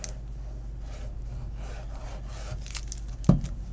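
Liquid glue bottle's applicator tip rubbing across card paper as glue is spread, with a few light clicks. A soft knock about three and a half seconds in as the bottle is set down on the craft mat.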